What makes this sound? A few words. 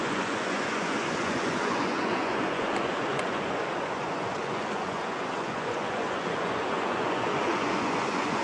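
river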